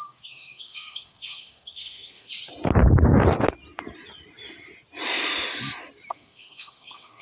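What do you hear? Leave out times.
Insects droning steadily at a high pitch, with many short bird chirps.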